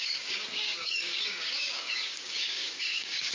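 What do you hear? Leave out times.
Several birds chirping and squawking in a continuous chatter of short, high calls.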